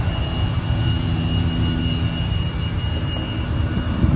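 Distant jet airliner's engines giving a steady low rumble as it climbs away after takeoff, with a thin steady whine above it and a brief louder rumble near the end.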